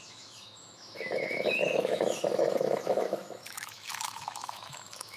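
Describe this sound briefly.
Outdoor ambience of small birds chirping and singing over a soft wash of noise that slowly swells.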